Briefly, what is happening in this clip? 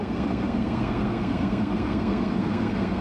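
A car's defroster fan blowing at full blast inside the cabin: a steady, loud rushing noise that does not let up, over the sound of the car driving.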